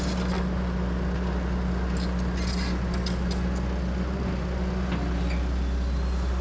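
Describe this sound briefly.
John Deere 120 excavator's diesel engine running steadily under working load, with repeated spells of clatter and scraping as the bucket digs into dirt, rocks and roots.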